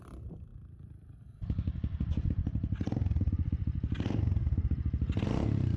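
About one and a half seconds in, an SSR 125 pit bike's single-cylinder four-stroke engine starts up loud and close, running with a fast, even pulse. It swells briefly three times.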